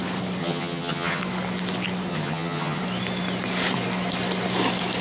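A 31-day-old Maltese puppy chewing soft chunks of puppy food off a plate: small scattered clicks and smacks over a steady low hum, with one sharp tap near the end.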